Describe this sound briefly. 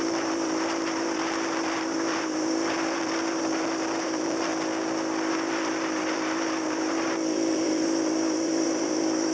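Small scooter engine running steadily at a cruising pace, heard from the rider's seat.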